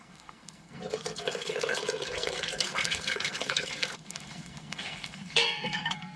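Water pouring from a plastic bottle into a metal pot for about three seconds, starting about a second in. About five and a half seconds in comes a sharp, ringing clink of metal camp mugs.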